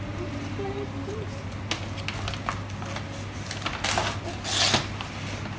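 Brown paper bag and plastic food packaging rustling and crinkling as a hand rummages inside, with the loudest crinkles about four and five seconds in.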